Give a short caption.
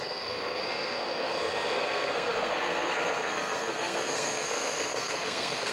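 Cars of a long intermodal freight train rolling past: a steady rumble and clatter of steel wheels over the rail joints.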